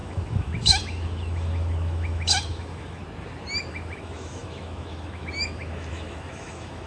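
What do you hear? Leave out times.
Galahs calling.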